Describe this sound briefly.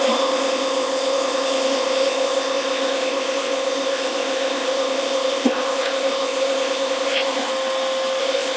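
Ridgid HD1640 16-gallon wet/dry shop vacuum running steadily and loudly, a constant whine over the rush of air through the hose as it sucks up sawdust. A few sharp knocks sound along the way.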